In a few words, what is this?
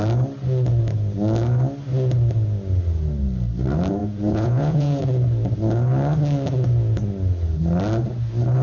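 car exhaust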